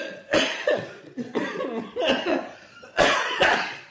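A man coughing several times in sharp bursts while laughing: a cough just after the start and two more close together about three seconds in.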